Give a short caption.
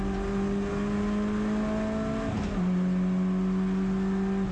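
MINI race car's engine heard onboard at racing speed, loud and continuous. The engine note climbs and falls with the throttle.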